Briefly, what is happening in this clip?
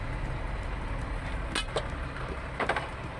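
Heavy truck with its engine running low and steady, letting off two short hisses of air.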